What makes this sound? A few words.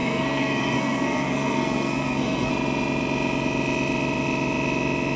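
boat engine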